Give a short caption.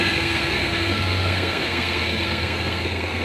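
Diesel passenger train running, heard from inside the carriage: a steady low engine hum over a constant rushing noise.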